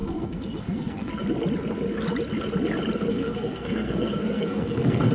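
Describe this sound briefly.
Underwater ambience made as foley: water bubbling and gurgling continuously.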